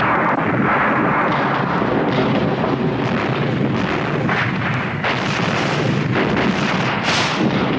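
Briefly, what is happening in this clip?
Continuous battle din of gunfire and explosions, loud and dense with no breaks.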